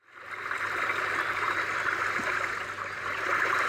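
macOS Ventura's Background Sounds 'Stream' soundscape playing: a steady recording of rushing, babbling stream water that fades in just after the start.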